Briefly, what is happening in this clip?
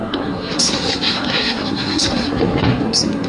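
A degu barking after mating.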